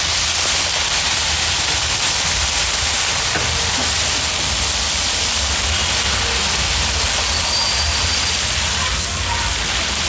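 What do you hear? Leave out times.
Marinated chicken pieces going into hot oil in an iron kadai.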